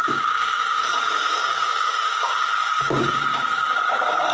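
Onboard sound system of a large-scale radio-controlled model locomotive playing locomotive sounds through its small speaker: a steady high tone over a hiss, with a sharp clank about three seconds in followed by a low hum.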